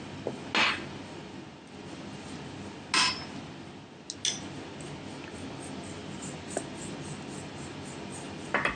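Gel pots and a faceted glass dish being picked up and set down on the table: four short, sharp clinks and knocks, the loudest about half a second in, with quiet between them.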